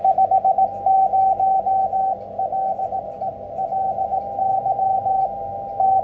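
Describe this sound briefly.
Morse code received on a Soda Pop single-band 40 m CW transceiver: a steady mid-pitched tone keyed in dots and dashes over a band of receiver hiss.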